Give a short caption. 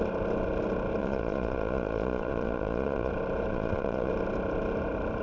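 Freshly overhauled motorcycle engine running under way, heard on board the moving bike, holding a steady pitch with no revving or gear changes.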